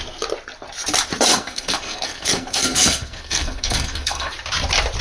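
Bull terrier puppies chewing and crunching raw chicken feet out of stainless steel bowls, with irregular clicks and clinks as the metal bowls knock and scrape on the tiled floor.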